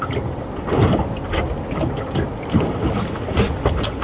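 Water slapping and lapping against the hull of a small moored fishing boat, with irregular low knocks and wind buffeting the microphone.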